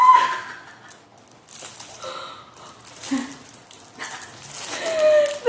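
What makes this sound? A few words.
woman's voice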